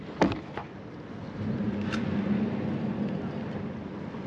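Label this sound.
motorboat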